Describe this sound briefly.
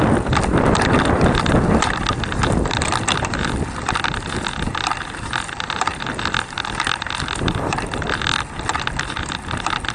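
Handcycle riding along a paved road: frequent sharp, irregular clicks and rattles from its chain and frame over a steady rolling noise.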